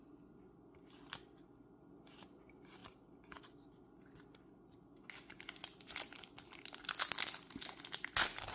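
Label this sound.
booster pack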